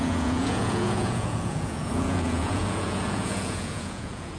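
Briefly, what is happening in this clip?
Scania P94 310 truck's diesel engine running as the truck drives by.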